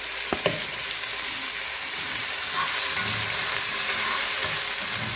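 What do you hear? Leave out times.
Sliced red onions sizzling in hot cooking oil in a pot.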